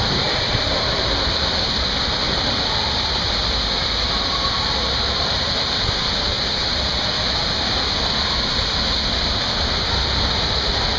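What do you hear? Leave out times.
Water rushing down an enclosed water-slide tube as a rider slides through it: a steady, unbroken hiss of flowing water.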